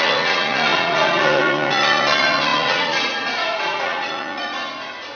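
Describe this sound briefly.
Church tower bells rung full-circle in change ringing.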